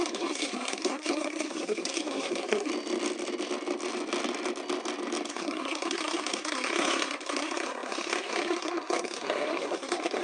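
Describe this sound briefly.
A small toy buzzing and jumping about, its motor running steadily with a constant rattling clatter.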